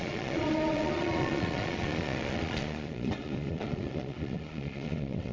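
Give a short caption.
A train heard from inside its own carriage at an open window, hauled by an LMS Black Five two-cylinder 4-6-0 steam locomotive. The locomotive's exhaust and the coaches' wheels on the track run as a dense, steady rumble. The sound jumps abruptly at a few points.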